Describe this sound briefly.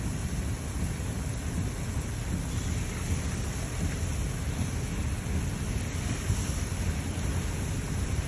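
Steady rain hissing over a constant low rumble, unchanging throughout.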